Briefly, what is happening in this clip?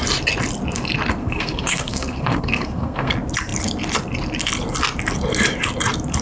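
Close-miked biting and chewing of a kielbasa sausage and tteokbokki, with many irregular wet mouth clicks throughout.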